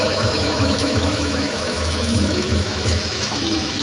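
Rice-flour and jaggery pitha batter sizzling steadily as it deep-fries in hot oil, with a few faint crackles.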